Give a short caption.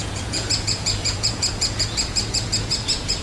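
Great spotted woodpecker chick begging for food from inside the nest hole.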